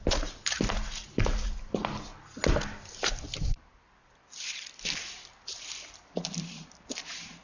Sound effects > Human sounds and actions
slow walking on heels in the forest (stereo)
Walking at moderate speed in the forest Location: Poland Time: November 2025 Recorder: Zoom H6 - XYH-6 Mic Capsule
walk, heels, leaves, rustle, forest, stereo, field-recording